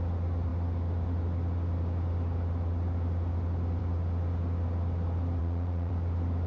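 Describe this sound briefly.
Cabin noise of a Cessna Grand Caravan single-engine turboprop in flight: a steady, loud, deep propeller drone with fainter steady tones above it over a rush of engine and air noise.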